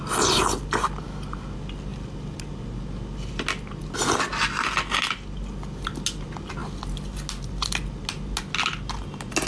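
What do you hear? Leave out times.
Crab being eaten up close.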